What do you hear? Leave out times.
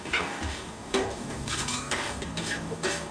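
Metal spatula and fork scraping and tapping on a hot flat-top griddle, working eggs and fried rice, with oil sizzling underneath.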